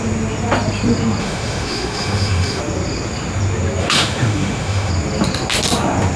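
Crickets and night insects chirring steadily. About halfway in comes a single sharp crack from a shot of a Predator Tactical PCP air rifle, the loudest sound, followed about a second and a half later by a short cluster of softer clicks.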